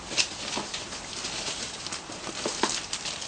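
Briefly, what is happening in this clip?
Plastic packaging rustling and crinkling as it is pulled from a soft fabric kit case, with scattered light clicks and knocks.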